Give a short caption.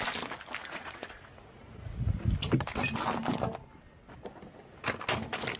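A car tyre crushing one object after another on asphalt, among them a plastic toy xylophone and plastic pudding cups.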